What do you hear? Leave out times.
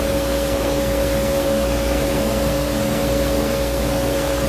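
Steady pure-tone drone of a few held notes.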